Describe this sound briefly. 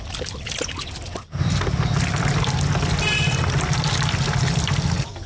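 Water poured from a metal pot splashing into a steel bowl.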